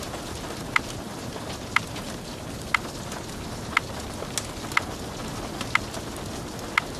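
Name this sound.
clock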